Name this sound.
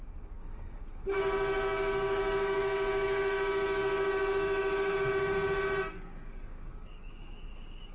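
vehicle horn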